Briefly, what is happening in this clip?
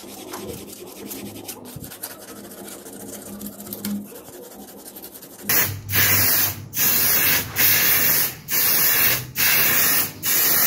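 Sandpaper and a sanding block rubbing back and forth over the coated metal body and bed of an old sewing machine, in irregular scratchy strokes.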